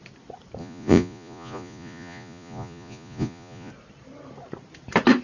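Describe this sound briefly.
Swallowing and small mouth and bottle clicks as a plastic bottle of soft drink is drunk from.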